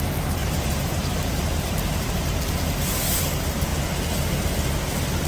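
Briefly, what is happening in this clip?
Hitachi Sumitomo SCX2800-2 crawler crane's diesel engine running steadily.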